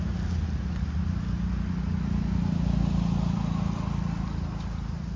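A motor vehicle's engine running as it goes by, a low steady hum that swells about halfway through and then fades away.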